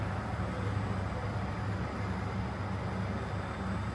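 Steady low hum of a running motor over constant background noise.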